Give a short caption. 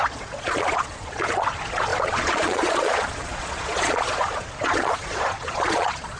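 Water sloshing and bubbling, with irregular small splashes and gurgles.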